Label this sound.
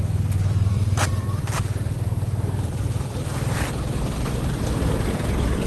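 vehicle engine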